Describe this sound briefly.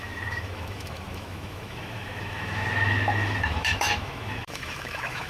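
Goat-trotter curry sizzling in a steel kadhai as liquid is ladled in and the masala is stirred with a wooden spatula.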